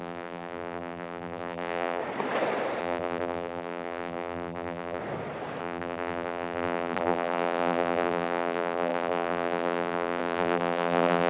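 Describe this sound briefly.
Rough inlet surf.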